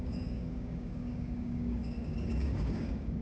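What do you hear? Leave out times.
Alexander Dennis Enviro200 single-deck bus heard from inside the saloon.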